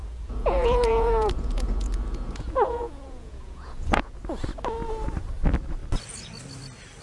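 A sleeping ferret, close-miked, making three high, whining squeaks, each under a second long, spaced about two seconds apart.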